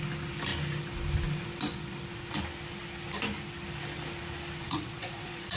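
Wire spider skimmer clicking against a steel kadhai as mathri are stirred in hot oil: about six sharp ticks at irregular intervals over a faint steady frying sizzle.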